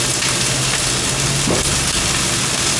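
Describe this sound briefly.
Lean pork fried rice sizzling steadily in a frying pan on the hob, with a few light clicks of the spatula against the pan.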